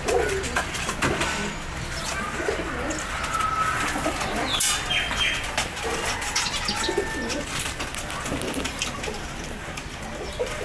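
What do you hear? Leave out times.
Domestic pigeons cooing softly in a loft.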